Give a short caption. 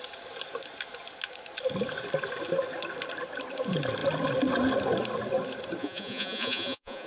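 A scuba diver's breathing recorded underwater.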